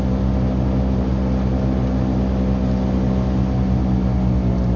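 Airboat engine and air propeller running steadily at cruising speed: a loud, constant drone that holds the same pitch.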